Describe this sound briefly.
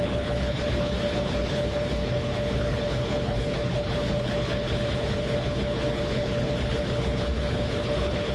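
Cabin noise inside an Embraer E170 airliner taxiing, its GE CF34 turbofan engines running at taxi power: a steady two-note whine over a low rumble.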